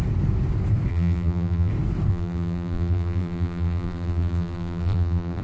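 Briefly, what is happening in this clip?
Car driving on a paved road.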